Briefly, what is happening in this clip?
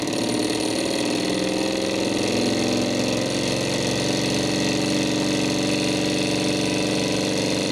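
Small model Stirling engine, heated by an alcohol lamp, started with a flick of its flywheel.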